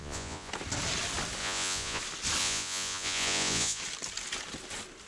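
Rustling and scraping as a bag is pulled out of a dumpster, with broken glass crunching and shifting among the debris. It gets louder about two and a half seconds in and again around four seconds.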